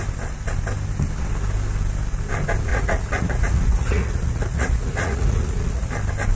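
White pastel pencil scratching on textured pastel paper in a series of short strokes, over a steady low hum.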